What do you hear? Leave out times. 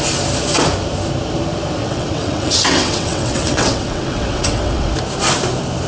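Metal clanks and scrapes at a stainless-steel Karacasan pizza deck oven: a steel peel knocking against the oven mouth and the door being worked by its handle. There are several short clanks.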